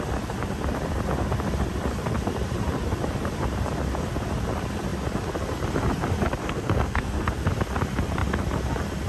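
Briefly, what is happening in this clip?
Boat engine running steadily under heavy wind noise on the microphone.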